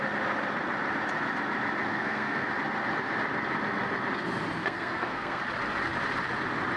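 Mercedes-Benz Actros 4160 heavy-haulage truck's V8 diesel running steadily as the rig with its low-loader trailer rolls slowly past, with one short sharp click a little past four and a half seconds in.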